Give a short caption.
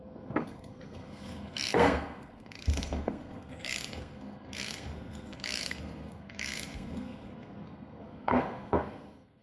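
Ratchet wrench and socket tightening the bolt on the centrifugal ignition advance unit at the camshaft end of a Honda C90 engine.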